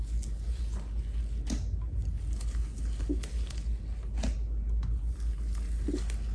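Fluffy slime with foam beads squeezed, stretched and pulled apart by hand: soft sticky crackling with a handful of sharper pops, over a low steady hum.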